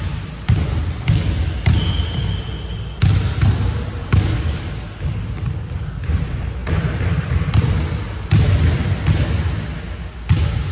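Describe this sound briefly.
Basketball bouncing on a hardwood gym floor.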